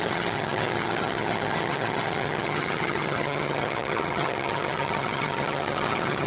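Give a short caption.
Vehicle sounds laid over the picture.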